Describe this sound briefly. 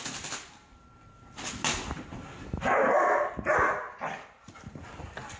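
German shepherd puppy barking in three rough bursts.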